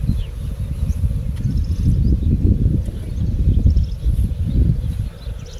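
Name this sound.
wind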